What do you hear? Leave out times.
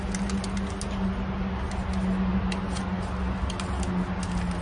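A cardboard tea box and a paper tea-bag wrapper being handled, giving scattered light clicks, taps and rustles over a steady low hum.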